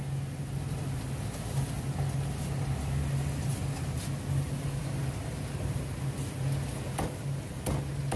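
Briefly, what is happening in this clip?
Meat cleaver chopping roasted duck on a chopping block.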